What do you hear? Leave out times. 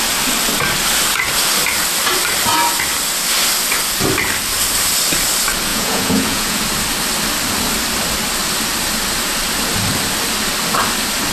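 Shrimp and cuttlefish sizzling and bubbling in sauce in a large wok, with a steady hiss.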